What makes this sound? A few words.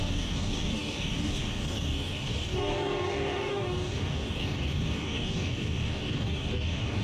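train horn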